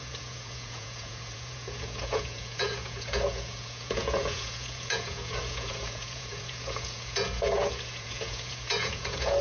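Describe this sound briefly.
Potato chunks frying in oil in a stainless steel pot, a steady sizzle.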